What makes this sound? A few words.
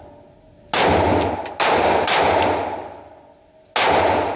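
pistol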